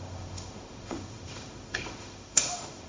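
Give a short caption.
Spatula stirring thick chili sambal in a stainless steel pot, with repeated short knocks and scrapes against the pot and a low sizzle of the paste cooking.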